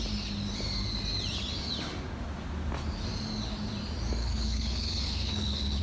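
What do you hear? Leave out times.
Small birds twittering and chirping in the trees, a dense chatter of short high calls broken by brief pauses, over a low steady rumble.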